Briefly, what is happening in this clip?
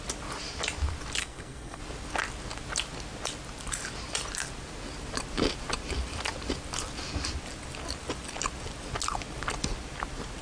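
Close-miked eating: French fries and a Burger King burger being bitten and chewed, with many small crunching clicks.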